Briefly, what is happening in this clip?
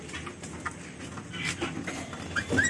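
Budgerigars chirping faintly now and then, among scattered light clicks and taps.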